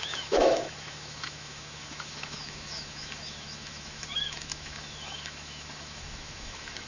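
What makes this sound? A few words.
bird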